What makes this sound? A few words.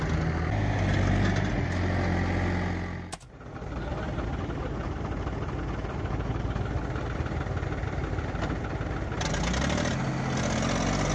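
tractor engine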